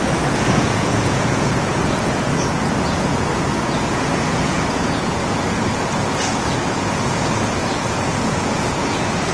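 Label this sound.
traffic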